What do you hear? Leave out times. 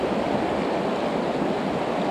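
Shallow river rushing and splashing over rocks in small rapids, a steady, loud rush of water close by.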